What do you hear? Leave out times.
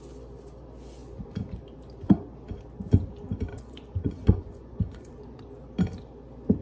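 Kitchen handling sounds.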